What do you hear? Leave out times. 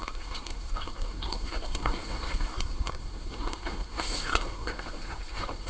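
Hubba Bubba bubble gum being chewed close to a clip-on microphone: irregular short clicks and smacks of the mouth working the gum.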